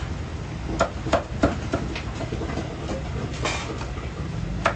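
Cleaver chopping on a round wooden chopping board: several sharp chops at uneven intervals over a steady low rumble.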